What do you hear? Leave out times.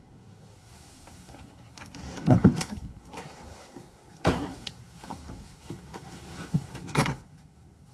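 Knocks, clicks and rustling from hands working among the wiring behind the helm panel.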